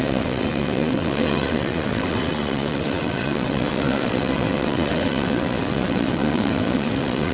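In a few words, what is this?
train horn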